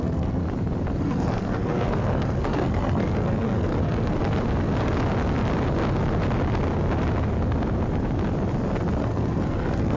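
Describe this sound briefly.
Loud, steady wind noise buffeting the microphone of a motorcycle riding at speed, with engine and road noise underneath.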